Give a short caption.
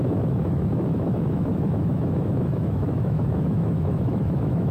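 Freefall wind rushing over a skydiver's camera microphone: a loud, steady, low rush of air that holds unchanged throughout.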